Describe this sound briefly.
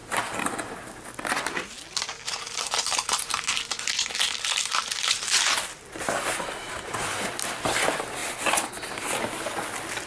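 Cardboard shipping box torn open by hand: its tear strip and taped flap ripped, with irregular tearing, crinkling and rustling of cardboard and packing tape.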